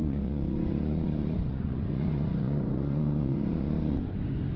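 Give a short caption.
Dirt bike engine running under load on a trail, its pitch rising and falling with the throttle, with a few brief drops in engine sound.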